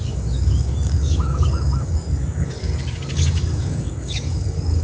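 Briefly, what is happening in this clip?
Riverside insects chirping steadily.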